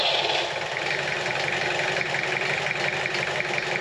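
Peugeot P4's four-cylinder diesel engine comes in suddenly and runs on at an awful, lumpy tick-over. The owner later puts the rough running down to a failed injector, probably, with unburnt fuel coming out of the exhaust.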